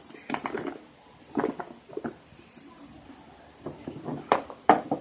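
A cardboard phone box being handled and opened by hand: short scrapes, taps and knocks come in three clusters, the loudest near the end as the lid comes off the inner tray.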